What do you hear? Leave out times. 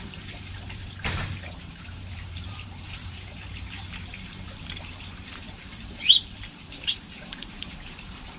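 Sparrows chirping.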